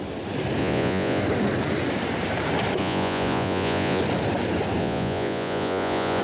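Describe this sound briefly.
Sea surf washing steadily against the shore, with wind on the microphone; the sea is rough and choppy.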